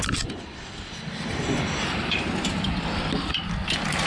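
Metal knocks and clanks of an air-cooled VW engine and its stand being heaved back upright by hand: two sharp knocks just after the start and another about three seconds in, with fainter ticks and low rumbling noise between.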